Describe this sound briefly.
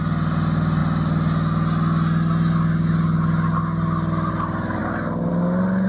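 Car engine held at high revs during a burnout, rear tyres spinning and squealing on concrete.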